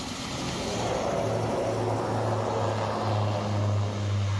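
Small twin-turboprop plane's engines and propellers running, a steady low droning hum that grows louder about a second in.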